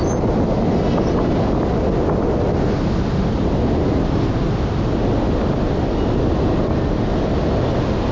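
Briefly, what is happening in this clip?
Steady rush of wind buffeting the camera microphone, the airflow of a tandem paraglider in flight, heaviest in the low range with no let-up.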